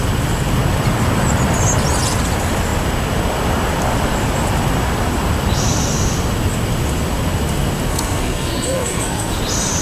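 Steady road-traffic rumble, with small birds calling over it: three short buzzy high calls a few seconds apart, and some faint high chirps in the second half.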